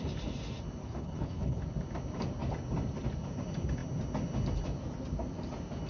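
R42 subway train running along the BMT Jamaica Line: a steady loud rumble with wheels clacking over rail joints.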